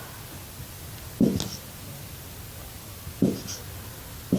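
Marker pen writing digits on a white board: a few short, separate strokes, a quick pair about one and a half seconds in, then single strokes near the middle and the end.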